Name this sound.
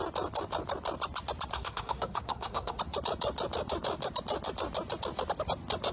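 squirrel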